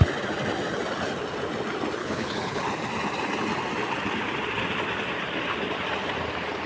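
Water gushing from pipe outlets into a concrete irrigation basin, a steady rushing splash. A single short knock about a third of half a second in.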